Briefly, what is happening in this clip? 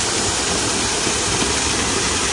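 Rushing water of a mountain stream, with a strong gush of water pouring over rocks into a pool.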